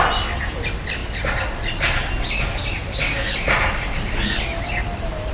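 Small birds chirping over and over in short high notes. A few short scraping knocks come through as clay clods are dug out of the oven hole.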